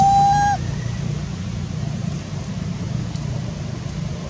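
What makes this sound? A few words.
monkey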